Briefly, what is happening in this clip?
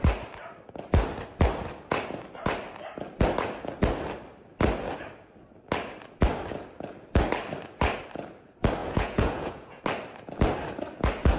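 LCM 25-shot firework cake firing: a long, rapid series of sharp bangs from shots launching and bursting, one after another.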